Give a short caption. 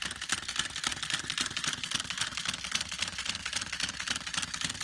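Battery-powered Chubby Puppies Dalmatian toy walking on its own: its small electric motor and plastic gears whir steadily with a rapid plastic clicking.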